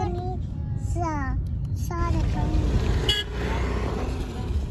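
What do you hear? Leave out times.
A young child's voice chattering inside a moving car, over the steady low rumble of road and engine noise in the cabin.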